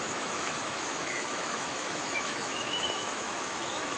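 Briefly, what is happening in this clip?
Steady, fairly faint insect chorus with a persistent high-pitched drone.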